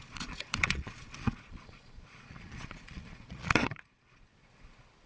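Dry sticks and brush crackling and snapping underfoot in irregular bursts, with gear scraping against the body-worn camera, as a man carries a load across deadfall and beaver-cut branches. The loudest crack comes about three and a half seconds in, and the sound is quieter after it.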